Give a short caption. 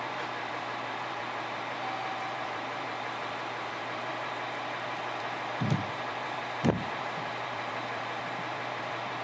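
Running sound inside the motor car of a JR Kyushu 817 series electric multiple unit, KuMoHa 817-518: a steady rumble of wheels on rail with a low hum.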